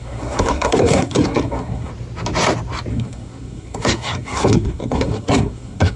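Scattered light clicks and taps, with soft rustling between them, of a plastic cutting mat being handled and slid into the front of a Cricut Maker cutting machine.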